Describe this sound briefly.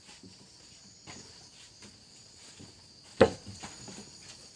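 Steady high insect chorus.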